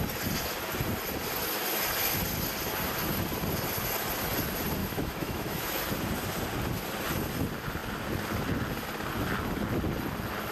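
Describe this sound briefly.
Marine One helicopter running, its engines and rotor making a loud, steady roar.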